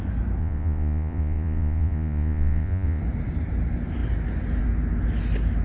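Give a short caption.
Steady low rumble of a freight train moving nearby.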